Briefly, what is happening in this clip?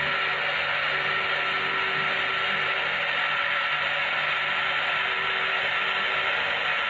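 Electrotren H0 model of a Renfe 269 electric locomotive, fitted with a sound decoder, running along the track: a steady whirring hiss.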